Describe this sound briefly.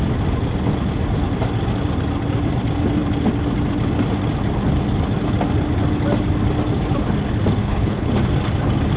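Class 31 diesel locomotive's engine working steadily at the head of the train, heard from an open coach window along with the rush of the moving train. Occasional short clicks from the wheels on the track.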